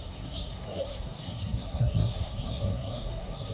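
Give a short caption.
Small birds chirping over and over above a low outdoor rumble.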